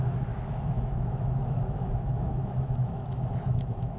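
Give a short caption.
Wind rushing over the microphone of a camera riding on a moving bicycle: a loud, steady rumble with road noise.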